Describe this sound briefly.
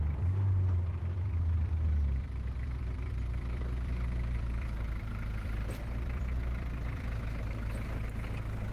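Off-road 4x4 truck engine revving up and down.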